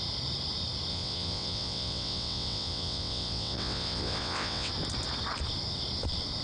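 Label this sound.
crickets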